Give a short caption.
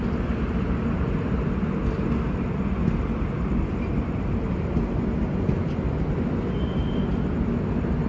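A passenger train pulling out of a station.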